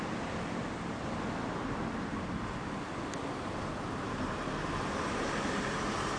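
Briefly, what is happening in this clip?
Honda Super Cub's air-cooled single-cylinder engine, bored up to 75cc with Takegawa parts, running steadily.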